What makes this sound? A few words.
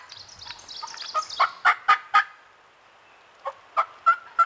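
turkey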